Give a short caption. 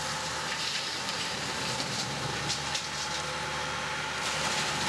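Bobcat T300 compact track loader's diesel engine running under load while the Skid Pro skid-steer brush cutter's spinning flywheel blades shred brush and saplings. Repeated bursts of wood being chewed up sound over the steady engine hum, which sags briefly a few times as the cutter bites into heavier growth.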